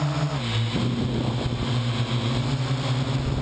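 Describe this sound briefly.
Parrot AR.Drone quadcopter's four electric motors and propellers running, picked up right next to the rotors as a loud, steady buzzing hum.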